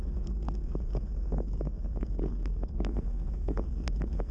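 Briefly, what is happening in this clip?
Steady wind buffeting the microphone over the rumble of road-bike tyres rolling on the crushed-stone trail surface, with frequent sharp ticks and knocks throughout.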